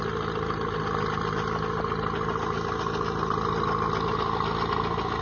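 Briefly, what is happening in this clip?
Tracked tractor's diesel engine running steadily under load while pulling a rotavator through a flooded paddy field, growing gradually louder as it approaches.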